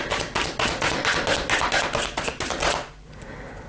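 A deck of oracle cards being shuffled by hand: a rapid run of sharp clicks from the card edges that stops about three seconds in.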